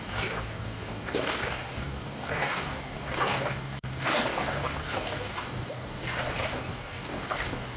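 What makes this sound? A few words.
water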